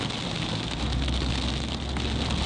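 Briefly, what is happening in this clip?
Hail and rain striking a car's windshield and roof, heard from inside the cabin as a dense run of small ticks over the low steady hum of the idling car.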